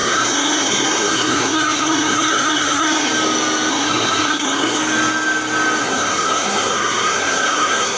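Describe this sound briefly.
Rotovac DHX rotary carpet-extraction head running over carpet under the extractor's suction: a steady rushing suction with a high whine that wavers slightly.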